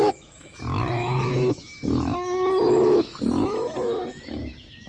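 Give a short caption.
Sardinian wild boars grunting and calling in short, irregular bursts, some of the calls higher-pitched and drawn out.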